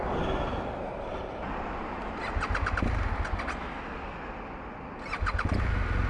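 BMW GS Adventure motorcycle's starter cranking and the engine being restarted after running its tank dry. A first try about 2.5 s in surges briefly and fades; a second try near the end catches, and the engine settles into a steady idle. Passing traffic can be heard before this.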